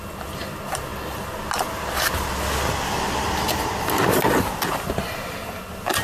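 Scattered small clicks and knocks over a low rumble, the loudest about four seconds in. The sound cuts off suddenly near the end.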